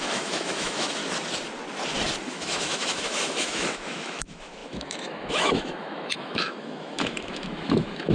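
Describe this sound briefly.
Close rustling and scraping with zipper-like strokes and scattered clicks, as gear is handled.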